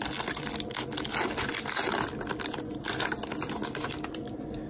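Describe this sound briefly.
Foil wrapper of an Upper Deck hockey card pack being torn open and crinkled.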